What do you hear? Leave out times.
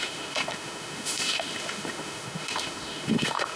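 A dog digging with its front paws in wet, muddy soil.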